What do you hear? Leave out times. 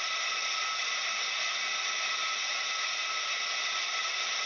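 Small electric motor and fan running off a homemade 12 V-to-220 V inverter: a loud, steady whir and buzz with several steady high tones in it. It starts suddenly the moment the battery lead is connected.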